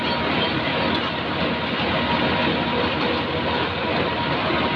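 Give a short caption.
A tractor with a mounted boom sprayer running steadily in the field, heard loud and close from on board: a constant engine-and-machinery din with a faint steady whine in it.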